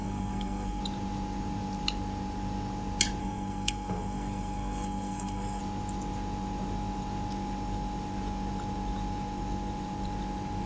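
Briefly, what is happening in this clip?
Steady electrical hum.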